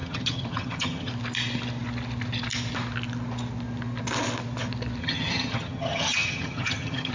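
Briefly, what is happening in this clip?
A person biting and chewing sauce-covered seafood-boil pieces close to the microphone, with scattered wet mouth clicks and smacks. A steady low hum runs underneath.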